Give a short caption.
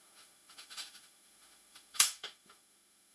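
A plastic card prying at the seam of an ultrabook's aluminium bottom cover: faint scraping and light clicks.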